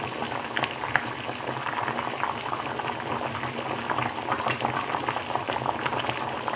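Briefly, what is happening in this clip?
Water boiling in a pot of eggs, bubbling steadily with a dense crackle of small pops.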